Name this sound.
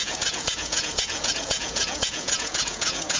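car engine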